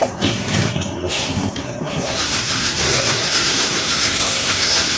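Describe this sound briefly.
A bristle paintbrush sweeping sawdust off a routed mahogany rifle stock and workbench.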